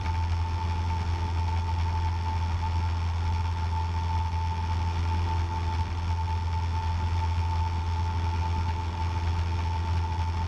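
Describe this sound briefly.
Cessna 150J's Continental O-200 four-cylinder engine and propeller running steadily in flight, heard from inside the cabin, with a steady high whine over the low drone.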